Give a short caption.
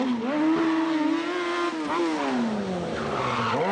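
Honda 600cc motorcycle engine in a Piaggio Ape Car Proto, revving hard and dropping back over and over as it accelerates and brakes between cones. Tyres squeal at times.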